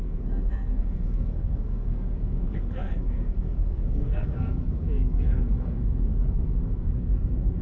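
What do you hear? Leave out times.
Steady low road and engine rumble heard from inside a car cruising at highway speed.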